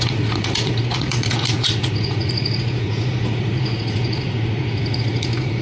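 A quick run of small metallic clicks and ticks from a brass lock cylinder and its pins being handled with a pick, the loudest near two seconds in. After that only a faint steady hum remains.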